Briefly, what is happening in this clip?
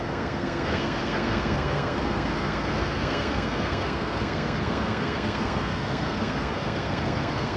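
Heavy-haul truck and multi-axle low-loader trailer rolling slowly past: diesel engine running with tyre and road noise, and a high warning beeper repeating steadily.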